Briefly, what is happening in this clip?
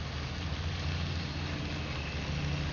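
Steady low engine drone, with several steady low tones held unbroken and an even hiss above.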